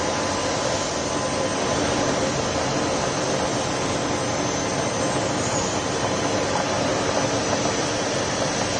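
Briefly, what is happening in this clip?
Turbocharged wood-burning barrel stove running flat out: a steady jet-like rushing roar of forced air and fire, with a faint thin whine held at one pitch.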